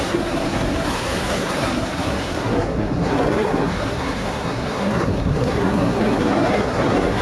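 Wind buffeting the microphone of a handlebar camera on a scooter moving at road speed, a steady rush of wind and road noise.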